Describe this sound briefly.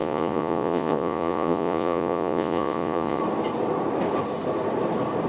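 Shintetsu 6500-series electric train running up a steep grade, heard from inside the driver's cab: a steady rumble of wheels and traction motors with rail clacks.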